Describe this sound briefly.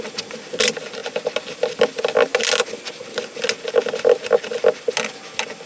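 Breadcrumbs being sprinkled and pressed by hand onto an egg-dipped Murray cod fillet on a plate: a run of small crackly ticks and pats.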